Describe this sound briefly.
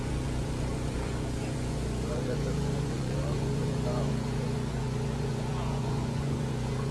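A fire engine's pump engine runs steadily, feeding a fire hose whose water jet hisses against a wet concrete floor.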